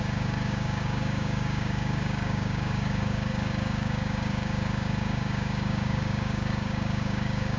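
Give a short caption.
Mini excavator engine running steadily at high throttle.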